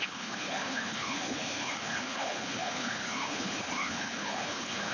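JQ1630 fabric laser cutting machine at work: the motors driving the laser head give a whine that rises and falls in pitch about every second and a half, four times, as the head speeds up and slows down on each pass. Under it runs a steady loud hiss of air.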